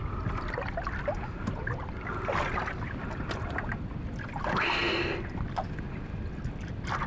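Sea water sloshing against the hull of a small wooden outrigger canoe as a sailfish is held alongside, with a few light knocks and one louder splash about halfway through.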